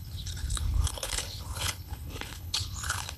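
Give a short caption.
Close-up chewing of crispy fried fish: irregular sharp crunches as the crisp pieces are bitten and chewed.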